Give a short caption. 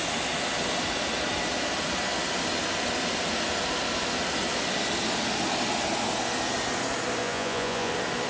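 The two 24-volt electric fans of a homemade waste oil burner run steadily: one blows air into the burner barrel and the other blows the heat out. Together they make a whirring rush of air over a steady hum, and they are a bit noisy.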